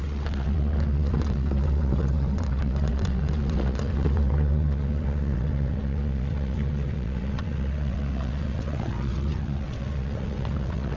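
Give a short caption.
Engine of a truck laden with acacia logs running steadily under load as it crawls along a muddy dirt track, its pitch rising and falling slightly now and then with the throttle.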